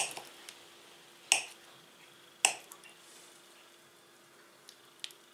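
Knife cutting through soft butter and knocking against the bottom of a glass bowl: three sharp clicks in the first three seconds, then a few fainter ticks near the end, over a faint steady hum.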